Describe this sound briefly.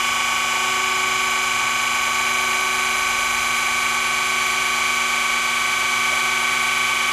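Surface grinder's wheel running with a steady whine of several stacked tones, grinding the outside of a hardened steel drill bushing. The bushing is spun on a tapered mandrel by belt-driven ATCO electric centers.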